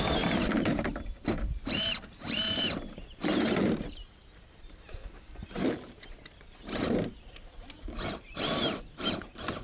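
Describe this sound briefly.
Vaterra Ascender Blazer RC rock crawler's 35-turn brushed electric motor and geartrain whining in stop-start bursts as it crawls up a rock step, with clicks and knocks in between.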